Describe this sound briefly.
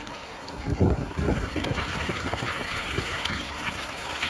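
Water running and trickling along a rain gutter flooded by leaves clogging it.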